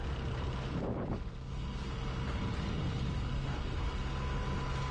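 Small fishing boat's outboard motor running steadily under way, a constant low hum, with a brief gust of wind on the microphone about a second in.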